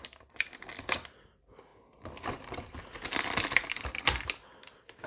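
Toy packaging being handled: plastic and cardboard crinkling with a run of sharp clicks, busiest about three and a half seconds in.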